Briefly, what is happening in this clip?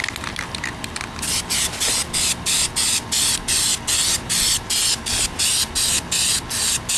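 Aerosol can of white spray primer hissing as it is sprayed.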